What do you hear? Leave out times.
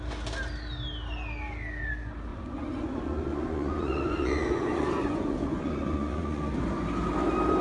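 Inverted steel roller coaster train rushing along the track overhead.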